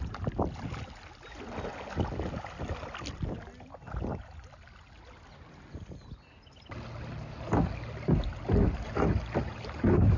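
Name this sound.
kayak paddle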